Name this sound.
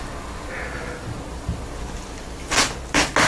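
PVC pipe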